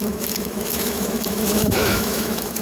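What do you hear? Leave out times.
Honeybees buzzing in a steady hum around an exposed wild comb, with scattered sharp clicks and crackles.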